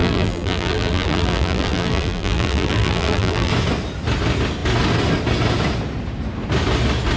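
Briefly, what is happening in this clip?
Freight cars of a mixed freight train rolling past on the near track.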